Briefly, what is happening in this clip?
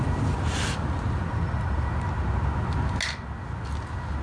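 A steady low rumble with a few short clicks.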